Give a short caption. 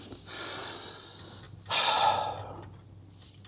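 A man breathing audibly: two soft breaths.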